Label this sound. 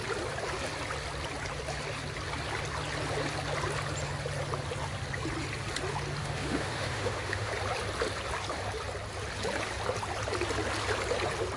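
river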